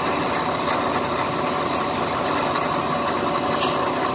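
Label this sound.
milling machine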